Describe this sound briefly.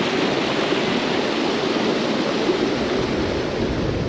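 Steady rushing of creek water tumbling over boulders in a small cascade and waterfall into a rock pool.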